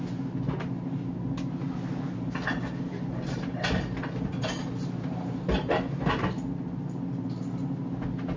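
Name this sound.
dishes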